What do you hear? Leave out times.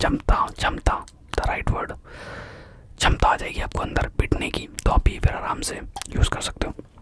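A man whispering close to the microphone, in phrases broken by short pauses, with small sharp clicks between them.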